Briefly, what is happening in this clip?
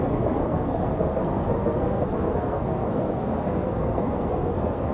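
Distant, steady rumble of two DF4B diesel-electric locomotives working under load as they haul a freight train uphill, with no distinct engine beat or horn.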